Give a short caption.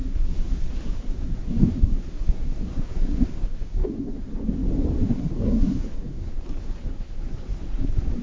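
Wind rumbling on the microphone.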